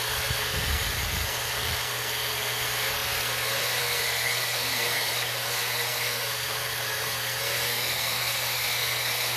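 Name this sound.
oil extractor pump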